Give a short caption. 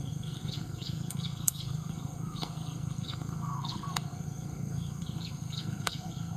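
Birds chirping faintly throughout.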